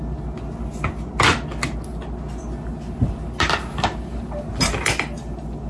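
Scattered light clicks and taps of tableware being handled: a glass sauce container and a ceramic bowl knocking together and being set down, then chopsticks picked up.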